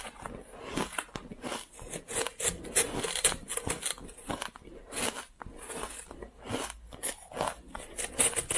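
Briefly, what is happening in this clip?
Crushed ice chewed close to a clip-on microphone: a rapid, uneven run of crisp crunches, over and over.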